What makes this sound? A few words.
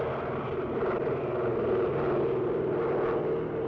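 aircraft engine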